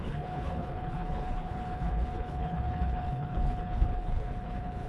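Toronto streetcar riding along, heard from inside the car: a steady low rumble, with a single unchanging tone that comes in shortly after the start and holds.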